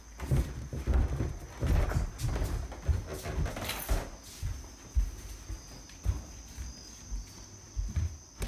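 Footsteps on a hard indoor floor: an irregular run of low thumps.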